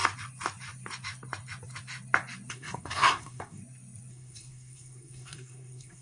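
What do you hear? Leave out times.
Kitchen knife slicing raw chicken breast on a wooden cutting board.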